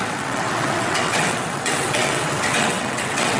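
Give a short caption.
Steady, loud machinery noise with frequent sharp clicks and knocks running through it.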